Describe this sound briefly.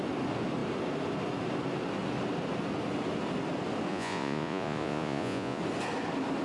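Small electric subway car running in from the tunnel and pulling into the underground station, with a steady rumble throughout.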